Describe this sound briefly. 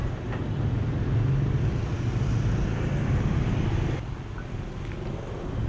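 Street traffic noise.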